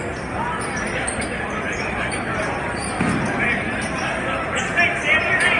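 A basketball dribbled on a hardwood gym floor, with one heavier bounce about three seconds in, over a steady noise of crowd voices in the hall. Sneakers squeak on the court in short high chirps in the last two seconds.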